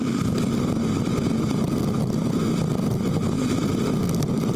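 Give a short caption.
Steady, unbroken riding noise picked up by a camera on a moving Trek 7.3 FX hybrid bicycle, a dense low rumble with a few faint ticks.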